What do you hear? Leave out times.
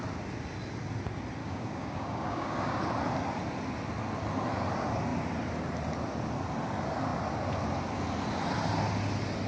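Road traffic.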